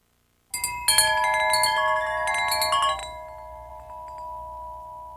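A flurry of chimes: many bright notes struck in quick succession, starting about a second in. A few lower tones then ring on and slowly fade away.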